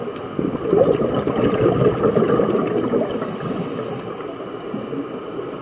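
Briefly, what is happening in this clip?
Scuba regulator breathing recorded underwater.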